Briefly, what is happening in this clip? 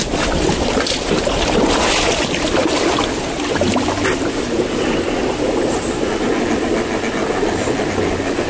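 Radio-controlled 4x4 scale crawler running over rocky ground: its small electric motor and gears whir steadily, with scattered clicks and knocks of tyres and chassis on stone.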